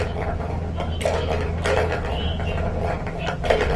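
Plastic ball rattling and clicking around the tracks of a plastic cat tower toy as a kitten bats at it, with several sharp clicks, the strongest near the end.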